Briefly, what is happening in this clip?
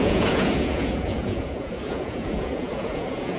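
Express passenger train running at speed, its wheels clattering over the rail joints in a continuous rumble.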